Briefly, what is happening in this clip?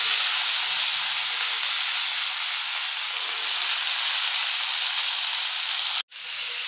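Oil sizzling in a small kadhai on a gas stove as bathua greens are fried, with a couple of clicks of the spoon against the pan.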